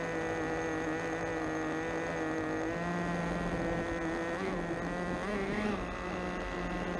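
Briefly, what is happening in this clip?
Radio-controlled monster truck's motor running at a steady pitch while the truck waits.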